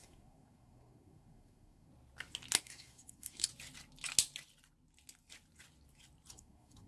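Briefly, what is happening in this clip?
Transparent slime being pressed and worked, giving sharp crackling clicks and pops in clusters.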